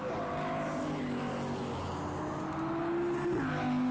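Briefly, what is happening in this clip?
Sports cars at speed on a race circuit, engines rising in pitch as they accelerate and growing louder as they approach.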